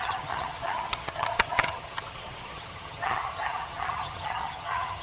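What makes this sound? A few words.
dog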